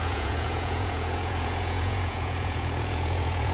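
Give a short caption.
Modified Farmtrac 6055 tractor's diesel engine running steadily under load, pulling a spring-tine cultivator through ploughed soil.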